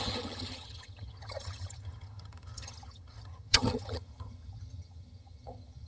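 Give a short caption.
Oar strokes in lake water as a small bamboo-framed boat is rowed.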